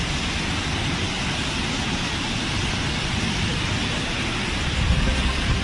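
Fast floodwater rushing down a street: a steady, even rushing noise, heaviest in the deep range.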